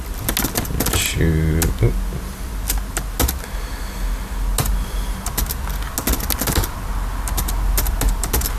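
Computer keyboard keys clicking in faint, irregular taps as a short line of text is typed.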